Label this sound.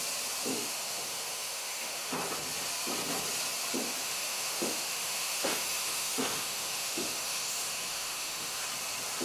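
steam locomotive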